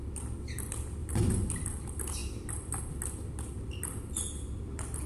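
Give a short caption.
Table tennis rally: the ball clicking off the bats and the table in a quick, irregular run of sharp ticks over a steady low hum.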